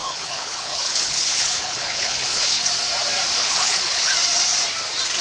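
A steady rushing hiss that swells from about a second in and eases off near the end, with faint voices behind it.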